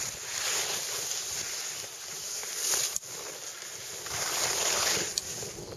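Wind buffeting the microphone of a camera carried by a downhill skier, a steady low rumble, with the hiss of skis sliding on snow swelling and fading every second or two.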